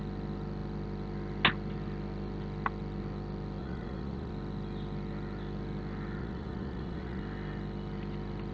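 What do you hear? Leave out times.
Four sharp single clicks of a computer keyboard and mouse.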